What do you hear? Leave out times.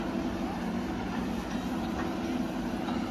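Diesel engines of backhoe loaders and a dump truck running under work, a steady heavy rumble with a few sharp knocks.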